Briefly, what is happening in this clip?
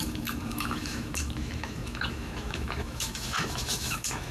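Gummy bears being chewed with open-mouthed smacking: a steady scatter of short, wet mouth clicks and smacks, with a few sharper, louder clicks.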